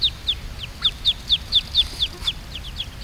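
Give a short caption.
Muscovy ducklings peeping.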